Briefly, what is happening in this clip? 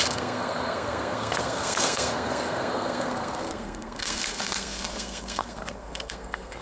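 Thin plastic carrier bag and paper being handled while a delivery kit is unpacked: short, irregular crinkling and crackling.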